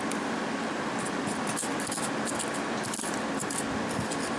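Scratchy scraping of a utensil against the inside of a small bowl, breaking up charred paper money into ash, in short irregular strokes from about half a second in. A steady fan hum runs underneath.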